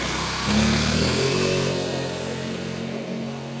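Motorcycle engine revving up as it pulls away, rising in pitch about a second in, then holding a steady note that slowly fades as it moves off.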